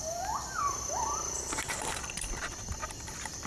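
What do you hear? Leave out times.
Insects drone steadily at a high pitch.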